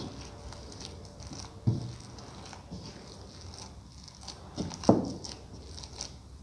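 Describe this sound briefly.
Bare hands kneading and squeezing a soft dough of mashed potato, minced chicken and corn flour in a bowl: irregular squelching and pressing sounds with occasional knocks against the bowl.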